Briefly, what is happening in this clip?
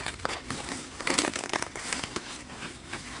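Dry fallen leaves, twigs and bark rustling and crackling in irregular bursts as someone moves and climbs through brush onto a fallen tree trunk.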